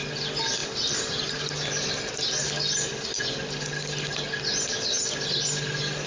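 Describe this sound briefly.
Light clicks and taps of dyed hard-boiled eggs being handled over a ceramic bowl of dye.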